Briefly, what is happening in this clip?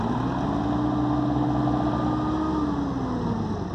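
Diesel engines of two farm tractors running under load as a Massey Ferguson 4275 tows a CBT 8240 out of a river.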